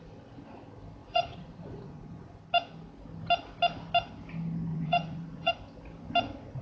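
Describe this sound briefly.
Keypad beeps from a CHYI CH-CT39 network IP CCTV tester as its buttons are pressed: about a dozen short beeps at one pitch, some spaced out and some in quick runs of two or three.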